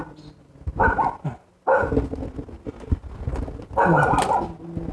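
A dog barking repeatedly, with four or five loud barks about a second apart.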